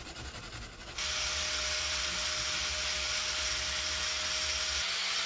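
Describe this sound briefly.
Stick welding on a steel hammer head: the arc crackles and hisses, going out and restarting several times with a burst of short sputtering strikes.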